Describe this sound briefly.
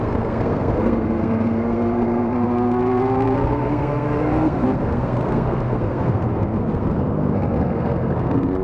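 Dirt bike engine running under way.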